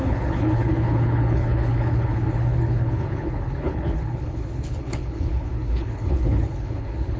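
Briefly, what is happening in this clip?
Tarumi Railway diesel railcar running along the line: a steady low engine drone with running noise from the wheels and track, and occasional short clicks.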